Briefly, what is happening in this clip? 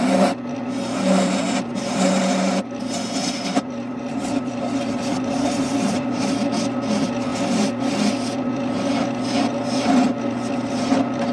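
Wood lathe running with a steady hum while a turning tool scrapes and cuts into a spinning redbud branch blank, a rough rasping hiss of shavings being taken off.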